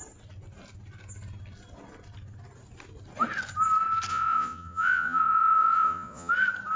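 A person whistling three long, steady notes, each opening with a quick upward slide, starting about halfway through, as when calling dogs. Faint short high chirps repeat about once a second throughout.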